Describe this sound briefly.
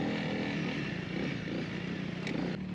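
Honda CRF300L's single-cylinder engine running while the bike is ridden over a dirt track, its pitch holding steady for long stretches and shifting with the throttle at other times.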